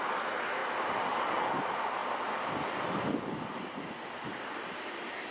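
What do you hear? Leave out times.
Freight train of coal hopper cars rolling past.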